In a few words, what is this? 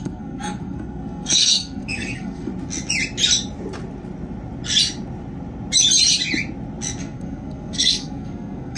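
cockatiel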